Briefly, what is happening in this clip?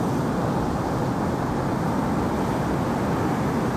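Ocean water washing steadily, deep and even.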